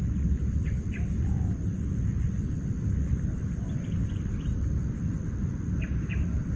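Rural field ambience: a steady high-pitched insect drone with a few short bird chirps, a pair about half a second in and another pair near the end, over a constant low rumble.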